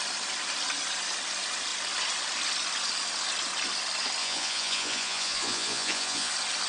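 Pork chops sizzling steadily in hot oil in a frying pan as they are par-cooked, with a few faint clicks of a metal fork against the pan as they are turned.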